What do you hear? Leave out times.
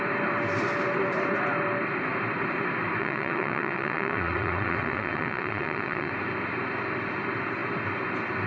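CB radio receiving on channel 6: steady static hiss from the radio's speaker.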